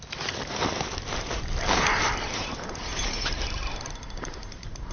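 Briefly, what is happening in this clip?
Spinning reel cranked on an ice rod while a hooked fish is fought, its gears ticking rapidly and steadily.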